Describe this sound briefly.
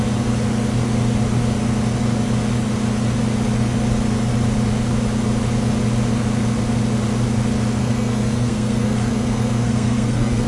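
Steady electrical mains hum, a low buzz with a constant hiss over it, not changing at all.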